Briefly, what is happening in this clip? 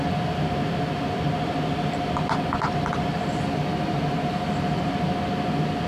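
A small paintbrush tapping dots of paint onto a stretched canvas.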